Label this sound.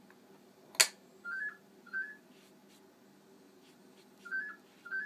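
telephone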